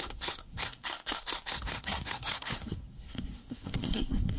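Airsoft rifle firing a fast string of single shots, about six a second, for roughly three seconds. The shots give way to a louder rumbling rustle of movement near the end.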